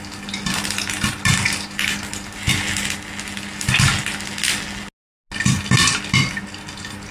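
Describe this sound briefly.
Popcorn kernels popping in a lidded frying pan.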